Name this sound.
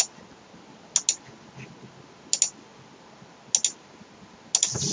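computer mouse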